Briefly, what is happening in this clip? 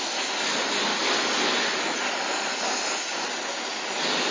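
Oxy-acetylene torch flame hissing steadily as it heats a copper-to-steel braze joint.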